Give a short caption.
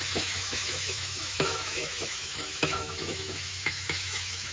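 Minced pork sizzling in hot oil in a wok.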